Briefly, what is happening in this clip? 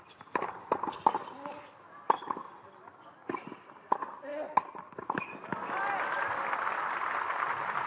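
A tennis rally on a hard court.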